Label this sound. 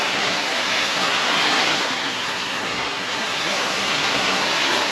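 surf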